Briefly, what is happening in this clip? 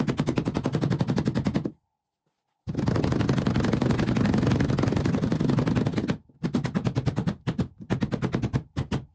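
Rapid hand slaps on a car's rear window glass, beating it down into its rubber seal: two long fast runs of knocks.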